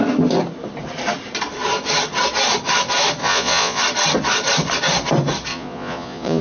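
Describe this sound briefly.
Steel hand file rasping across a wooden part clamped in a bench vise, trimming it to fit.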